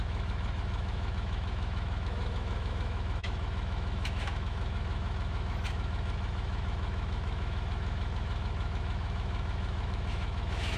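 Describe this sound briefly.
Massey Ferguson tractor engine idling steadily, with a few short clicks over the top.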